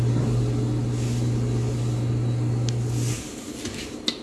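A steady low hum that cuts off abruptly about three and a half seconds in, followed by a few light clicks near the end.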